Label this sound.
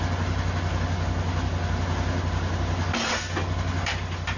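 sawmill engine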